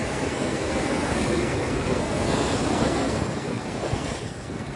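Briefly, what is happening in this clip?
Rough sea breaking in heavy surf over rocks, a dense rushing of foam that swells and eases as each wave comes in, with wind on the microphone.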